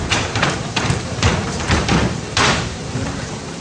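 Karate sparring on a wooden floor: a quick series of sharp thumps and slaps as bare feet strike and slide on the boards and gloved strikes land, about eight in all, the loudest about two and a half seconds in.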